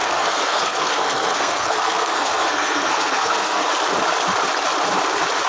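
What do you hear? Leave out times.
Steady, loud rush of water gushing out of the outlet pipe of a motor-driven tubewell.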